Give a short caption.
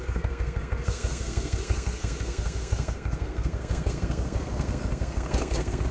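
Motorcycle engine running while riding.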